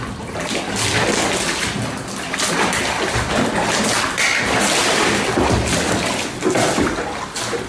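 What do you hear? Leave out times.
Water sloshing and splashing as a swimmer in a mermaid tail goes under and the tail flips about.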